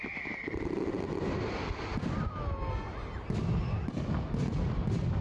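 Aerial firework shells bursting overhead: a rapid run of sharp bangs and crackles, heaviest in the second half.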